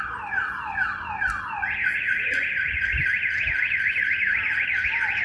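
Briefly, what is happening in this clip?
Car alarm siren stepping through its programmed tones.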